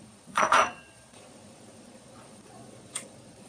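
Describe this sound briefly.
Ceramic dishes knocking and clinking on a kitchen countertop.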